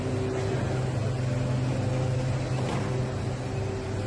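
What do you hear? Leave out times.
Corrugated cardboard production line machinery running: a loud, steady mechanical hum with a low drone and several steady tones, some cutting in and out.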